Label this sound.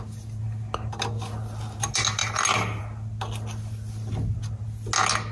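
metal fittings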